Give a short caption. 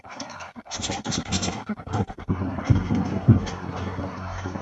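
A steady low mechanical hum, like a motor running, fills the room, with scattered short clicks from a computer mouse as folders are opened and scrolled.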